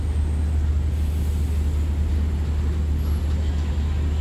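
Heavy diesel engines running steadily, a deep continuous hum with a rumble over it.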